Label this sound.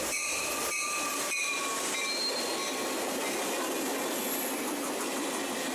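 passenger train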